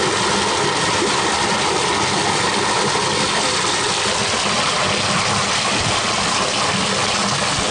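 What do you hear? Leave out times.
Garden waterfall pouring from a rock into a shallow pond: a steady, unbroken rush and splash of falling water.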